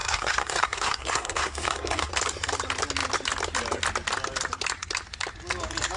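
A small group clapping: dense, uneven clicks that keep up throughout, with voices underneath.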